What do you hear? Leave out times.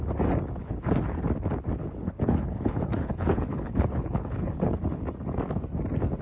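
Gale-force storm wind buffeting the camera microphone in loud gusts, with a few brief lulls.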